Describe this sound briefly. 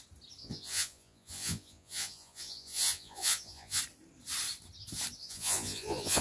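Short straw hand broom sweeping a concrete step.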